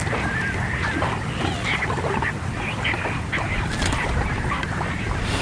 Hog Island - Hog Island Cormorants and other Ambience
This was recorded shortly before dusk (I don't recall the exact time of day) on the north shore of Hog Island. Countless numbers of cormorants (along with seagulls and some other small ocean birds) were perched in the leafless trees on the island. I'm recording from below the islands rock, on the sandy shore, mic facing up at the birds. There was a massive amount of bird droppings and you could hear/see some of them splatting against the rock (though i'm not sure I could pick them out in this recording). This was recorded on my Zoom H4n. Note: This is the first field recording I've edited and shared, so I hope it is up to snuff.
California, United States of America, 1 June 2019, 17:00